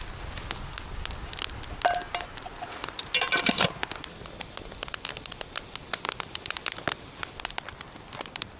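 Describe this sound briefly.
Small campfire of dry twigs and branches crackling, with irregular sharp snaps and pops throughout.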